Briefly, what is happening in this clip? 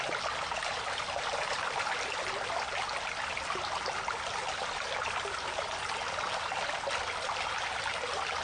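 Mountain stream running over rocks: a steady rush of water with fine splashing, mostly high and bright with little low rumble.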